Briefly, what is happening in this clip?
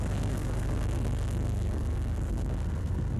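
BNSF diesel freight locomotive drawing near and passing with a steady low engine drone. Its train of covered hoppers follows, rolling by with rising wheel clatter and sharp clicks over the rails.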